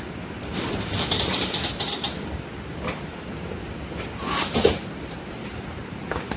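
Screwdriver working a small screw in a three-wheeler's fairing mounting hardware: light mechanical clicking and scraping, densest about half a second in, with a brief rustle about four and a half seconds in.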